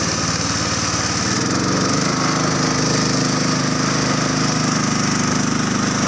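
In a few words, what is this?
boat engine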